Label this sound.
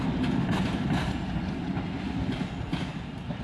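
train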